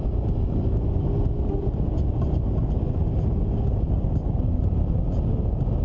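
Vehicle driving along a wet dirt track, heard from inside the cabin: a steady, loud rumble of engine and tyres, with scattered light ticks.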